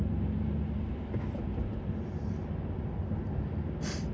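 Steady low rumble of a moving car heard from inside the cabin: engine and tyre road noise while driving. A brief hiss cuts in near the end.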